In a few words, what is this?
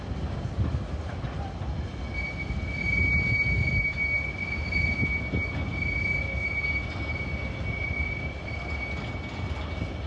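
freight train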